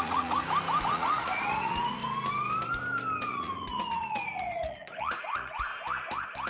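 Police car siren wailing in a chase: quick rapid yelps at first, then one slow wail that rises and falls, then fast yelps again from about five seconds in.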